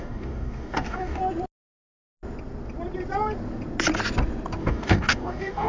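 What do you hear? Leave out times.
A car's exterior door handle yanked and clicking sharply several times from outside, heard from inside the cabin, with a man's muffled shouting through the closed window.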